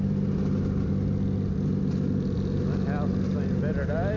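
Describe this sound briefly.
Triumph Rocket III's 2.3-litre three-cylinder engine running steadily at cruising speed, heard from the rider's seat of the sidecar outfit.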